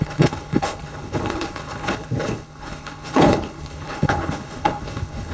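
Shuffling footsteps and scattered knocks as people walk out through a wooden doorway, with one loud knock about three seconds in, over a steady low hum.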